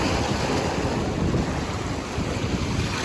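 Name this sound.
ocean waves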